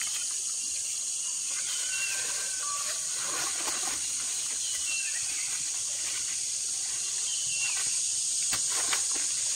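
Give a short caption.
Outdoor rural ambience: a steady high-pitched insect chorus, with birds calling in short falling chirps now and then and a few faint clicks.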